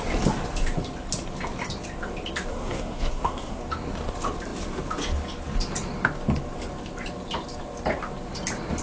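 Light, irregular clicking and tapping of ferrets scampering about on a tiled bathroom floor, with a faint steady hum underneath.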